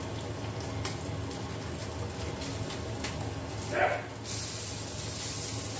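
Fish frying in oil in a pan, turned with a spatula: light taps and scrapes, then a short squeak about four seconds in, followed by a strong sizzle that sets in and keeps going. A steady low hum runs underneath.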